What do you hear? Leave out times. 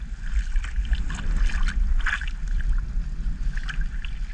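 Wind rumbling on the microphone over shallow water lapping and splashing against shoreline rocks, in short irregular splashes.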